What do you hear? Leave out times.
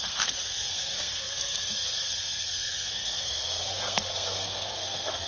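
Steady high-pitched insect chorus in the forest, with a few short clicks over it.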